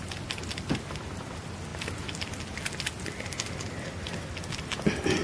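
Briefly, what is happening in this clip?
Sugar glider chewing a mealworm: faint, quick, irregular crunching clicks.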